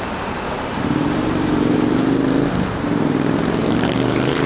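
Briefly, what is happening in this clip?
Street traffic.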